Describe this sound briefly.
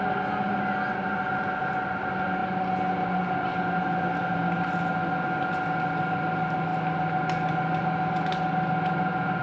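Aerial cable car running: a steady mechanical hum and whine of rope and machinery, two held tones over a low drone.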